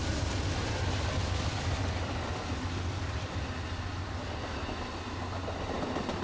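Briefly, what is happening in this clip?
A train going by with its locomotive air horn sounding a chord in three blasts.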